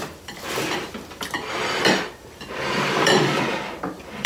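Bowls and spoons clinking and knocking on a table as the bowls are moved around, with three sharp knocks a little over a second apart in the second half.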